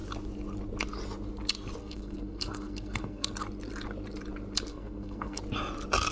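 Close-miked eating of spicy marinated sea snails: chewing and sucking the meat from the shells, with many short wet mouth clicks, over a steady low hum.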